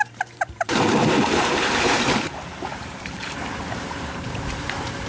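A quick run of about nine short pitched notes, then about a second and a half of water splashing.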